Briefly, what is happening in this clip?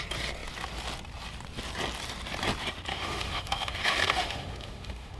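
Metal shovel scraping and crunching into a wood fire's bed of embers, scooping up hot coals.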